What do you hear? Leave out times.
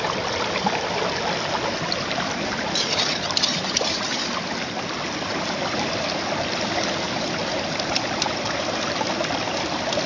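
Shallow river rapids running over rocks, with water pouring steadily through a gold-prospecting sluice box set in the current.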